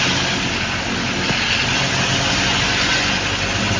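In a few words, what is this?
truck engine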